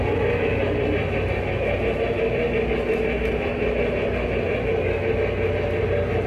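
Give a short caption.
Lionel Vision Line Challenger O-scale model steam locomotive running steadily on three-rail track. The sound is an even mechanical running noise with no breaks.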